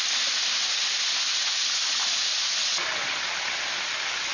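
Whole fish deep-frying in hot oil in a wok: a loud, steady sizzle. It drops abruptly in level about two and a half seconds in.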